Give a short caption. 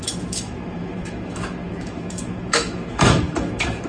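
Light clicks and rattles as a countertop toaster oven is handled.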